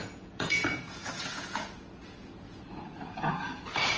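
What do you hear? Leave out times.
A meat cleaver chopping meat on a wooden chopping board.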